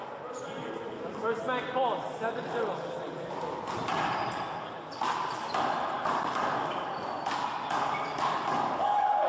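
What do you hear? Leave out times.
Repeated sharp smacks of a small rubber handball struck by hand and hitting the wall and floor during a doubles rally, with voices talking underneath, in an echoing hall.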